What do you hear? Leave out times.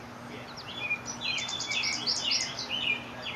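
Birds chirping in short, quick calls.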